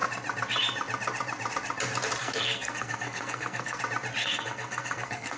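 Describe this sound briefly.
Electric hopper-fed automatic cigarette tube-filling machine running.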